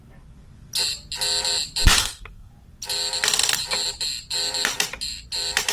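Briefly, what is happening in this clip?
Electric sparks arcing where the output leads of a homemade pulse-chopper electrofishing unit are shorted together: a harsh electrical buzz in about six short bursts with sharp snaps.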